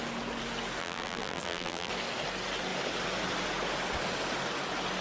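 Rushing river rapids: a steady, even rush of water over rocks.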